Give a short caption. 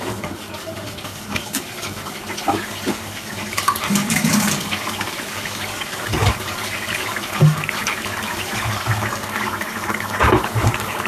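Fish curry bubbling in a kadai on a gas flame turned up to bring it to the boil: a soft steady simmer with small pops.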